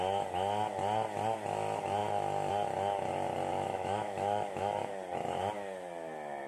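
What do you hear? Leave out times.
Two-stroke chainsaw cutting a coconut palm trunk.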